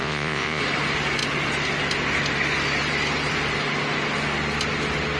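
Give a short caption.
Steady engine drone and rushing wind and road noise, heard from inside a moving vehicle.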